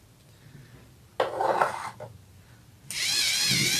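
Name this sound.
facial brush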